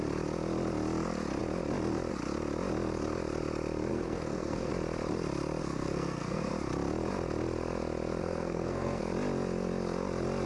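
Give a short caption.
Dirt bike engine running steadily loud, its pitch rising and falling with the throttle.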